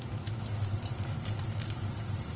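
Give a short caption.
Dried shrimp frying in oil in a nonstick pan on low heat: a steady sizzle with scattered small crackles and pops.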